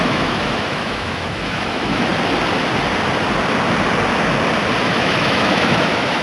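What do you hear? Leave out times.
Small surf waves breaking and washing up on a sandy beach.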